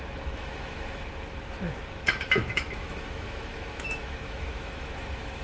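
A quick cluster of three or four metallic clinks of small bench tools about two and a half seconds in, over a steady low rumble.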